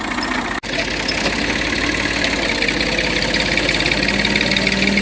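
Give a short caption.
Farm tractor's diesel engine running steadily while pulling a ridger plough through loose soil to form bunds.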